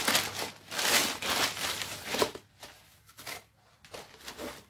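A plastic courier mailer bag being torn open and crinkled by hand: loud rustling and ripping for the first two and a half seconds, then a few short, softer crinkles.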